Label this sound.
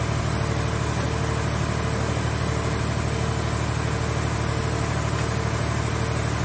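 baler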